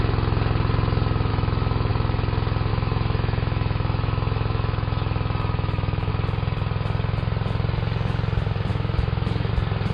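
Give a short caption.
1959 Gravely walk-behind tractor's engine running steadily under load, driving its rotary plow through leaf-covered soil.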